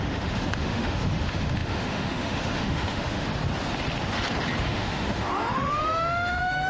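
Tsunami water surging and rushing over a sea wall and through rows of parked cars, a loud steady roar. About five seconds in, a siren-like wail rises in pitch and then holds steady.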